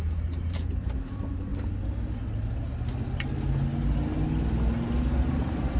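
A car engine runs with road noise from inside the cabin while driving, a steady low hum. A few faint clicks sound over it.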